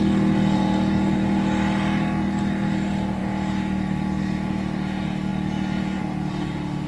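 Engine of a snowplowing vehicle running steadily at a distance, its low drone slowly growing fainter as it drives away.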